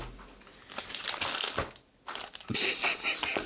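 Plastic wrapping crinkling in short irregular bursts, with a few sharp clicks, as a small cardboard box is handled and unwrapped.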